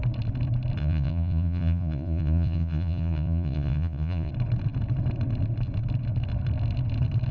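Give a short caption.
Mountain bike descending a dirt forest trail, heard from a handlebar-mounted camera: a loud, steady rumble of wind and tyres with a constant rattle of small knocks over the bumps.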